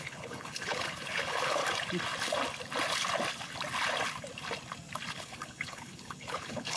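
Muddy shallow water splashing and sloshing as hands scoop and grope through it, in irregular bursts.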